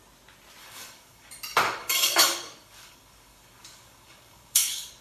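Cutlery clinking against dishes and a metal cooking pot: a short cluster of clatters about one and a half seconds in, then two sharp clinks near the end.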